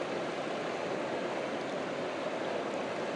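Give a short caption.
Shallow mountain stream rushing steadily over a gravel bed.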